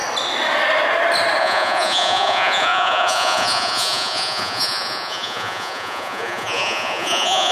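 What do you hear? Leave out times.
Basketball game on a hardwood gym court: a ball bouncing, sneakers squeaking in quick short glides, and indistinct calls from players and spectators, all echoing in the gym.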